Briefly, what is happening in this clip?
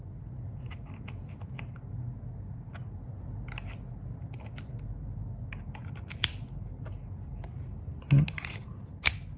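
Small hard-plastic clicks and taps as the SOL Origin survival kit's clip-in tools, among them the compass, are slid out of and snapped onto the back of its plastic case. The clicks are scattered.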